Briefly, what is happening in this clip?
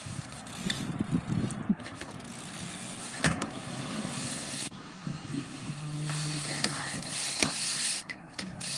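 BMX bike riding on concrete and asphalt: tyres rolling.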